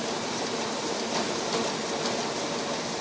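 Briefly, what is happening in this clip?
Print-shop machinery, an offset printing press among it, running with a steady noisy hum and faint tones, broken by occasional clicks and knocks.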